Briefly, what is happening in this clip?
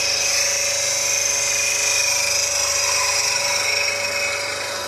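A few light clicks of the sharpening jig being handled.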